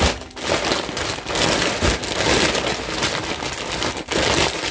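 Clear plastic mushroom grow bag crinkling and rustling as gloved hands squeeze and knead it, the grain substrate inside shifting. This is the break-and-shake stage, breaking up clumps of colonized mycelium.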